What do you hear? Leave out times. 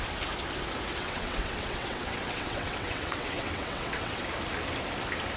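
Heavy rain falling steadily on a flooded street, concrete walkway and brick paving: a dense, even hiss of drops flecked with fine patters.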